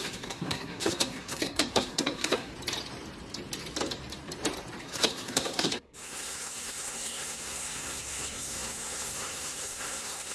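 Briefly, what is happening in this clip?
Hailstones clattering fast and irregularly against a window and hard paving.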